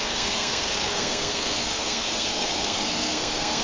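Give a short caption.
Plastic drum washing and recycling line running: a loud, steady rushing noise of machinery, with a faint motor hum underneath.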